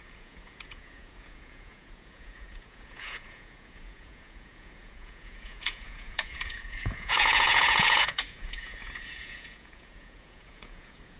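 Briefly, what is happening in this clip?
Brushing and rustling noise close to a head-mounted action camera as the player shifts behind cover.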